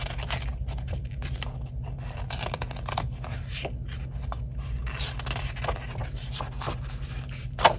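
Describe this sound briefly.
Pages of a hardcover sticker book turned by hand, each turn a short papery swish.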